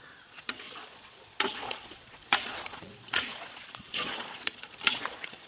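Hands squishing and turning raw tuna chunks coated in chilli and turmeric powder in a large metal pot: irregular wet squelches and rustles, roughly one a second.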